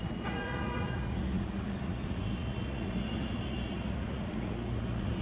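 Steady low background hum over noise, with a short pitched toot about half a second in.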